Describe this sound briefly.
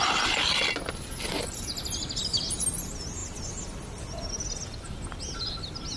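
Bursts of scraping and rustling as a wooden spatula stirs a thick grated mixture in a metal pan.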